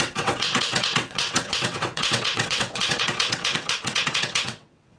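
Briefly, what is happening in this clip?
1916 Oliver No. 9 typewriter being typed on: rapid clacking of its U-shaped typebars striking, in runs broken by short pauses.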